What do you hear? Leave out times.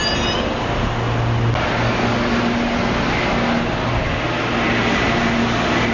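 Electric commuter train running along the tracks: a loud steady rumble with a low hum that swells and fades.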